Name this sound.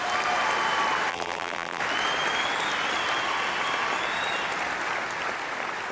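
audience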